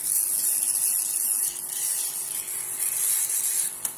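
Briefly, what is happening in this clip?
Hot-air blower at full air, heating the laptop keyboard to drive the moisture out of it. It makes a steady high hiss of rushing air that swells and fades as the nozzle sweeps back and forth over the keys, over a faint low hum.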